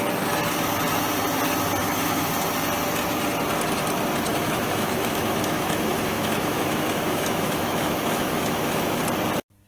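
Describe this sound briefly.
Schaublin 52 milling machine running, its cutter milling down silver-soldered cross-feed nuts held in the vise.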